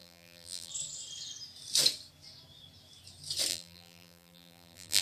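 A whiteboard marker writing: faint high squeaks, then a few short scratchy strokes spaced a second or more apart.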